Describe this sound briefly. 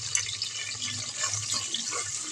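Chopped garlic and ginger sizzling and crackling in hot ghee, a steady frying crackle, with a few light clicks of the spoon against the pot as they are stirred.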